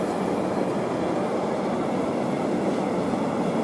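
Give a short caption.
Long freight train of tank wagons rolling past on the rails, a steady loud noise of wheels and wagons.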